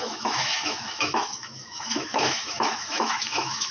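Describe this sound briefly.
Wooden spatula stirring and scraping thick wheat halwa around a metal pan, with irregular knocks against the pan's sides and bottom, over a light sizzle of ghee as the halwa cooks down and thickens.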